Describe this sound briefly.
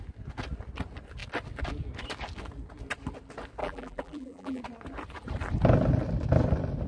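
Basketball game on an outdoor concrete court: irregular sharp knocks of the ball bouncing and of players' footsteps.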